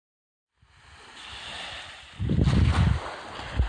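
Gentle surf washing on a sandy beach, fading in from silence. From about halfway in, wind buffets the microphone in low gusts, with a single thump just before the end.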